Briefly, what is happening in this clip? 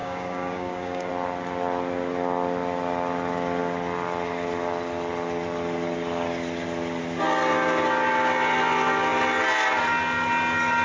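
Approaching diesel locomotive's air horn, sounded in long, drawn-out blasts from a distance and growing louder.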